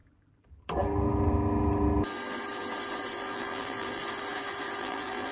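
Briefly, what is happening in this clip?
Small handling clicks.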